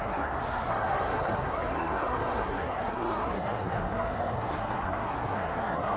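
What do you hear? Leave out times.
Heavy motorway traffic passing at speed: lorries and cars giving a steady rush of tyre and engine noise.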